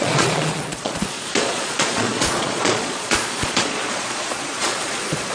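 Gloved hands working chicken pieces through breadcrumbs in a large stainless-steel bowl: a steady rustle of crumbs with sharp, irregular knocks about every half second.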